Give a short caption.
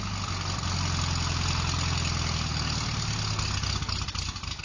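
Air-cooled VW Beetle 36 hp flat-four running through straight-piped pea shooter tailpipes, with a louder, rattier exhaust note than the stock muffler.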